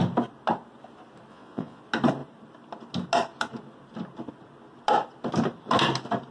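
Irregular plastic clicks and knocks as a refrigerator's thermostat housing is pressed off its locking clip and worked loose from its bracket by hand.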